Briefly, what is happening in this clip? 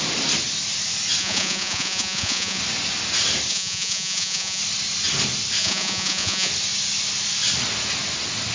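Polyurethane spray-foam gun hissing steadily as insulation foam is sprayed onto the underside of a roof, with a faint low hum underneath and several short knocks scattered through.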